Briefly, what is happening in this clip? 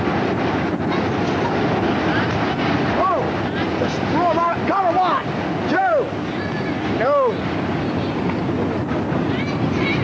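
Steady outdoor background noise on a camcorder microphone, with voices underneath.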